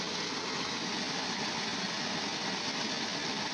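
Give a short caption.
Tubewell outlet pipe discharging a high-pressure jet of water that splashes onto a rice crop: a loud, steady rushing hiss.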